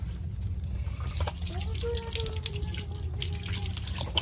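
Water running from a small plastic tap and splashing into a cement basin as hands are rinsed under it, with a steady patter of small splashes and drips.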